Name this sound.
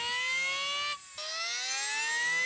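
diesel engine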